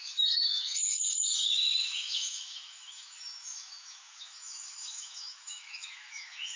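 Birds chirping and whistling, loudest in the first two seconds, then a quieter, ongoing chatter of calls.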